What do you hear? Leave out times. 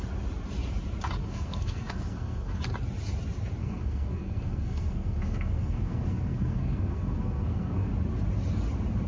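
Steady road noise inside a moving car on a wet road.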